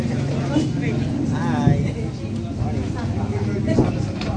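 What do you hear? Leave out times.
Indistinct talk and murmur from people nearby during a microphone handover, over a steady low hum.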